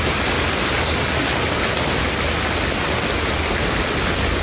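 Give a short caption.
Steady rain falling on leafy ground plants: an even hiss with scattered individual drops ticking on the leaves.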